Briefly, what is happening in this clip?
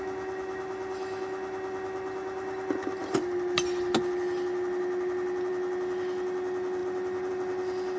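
Small pitching machine's motor humming steadily.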